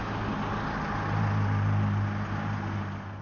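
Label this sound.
vehicle engine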